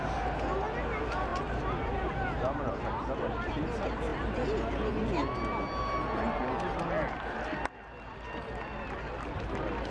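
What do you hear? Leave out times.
Crowd of spectators in stadium stands, many voices talking over one another in a steady babble.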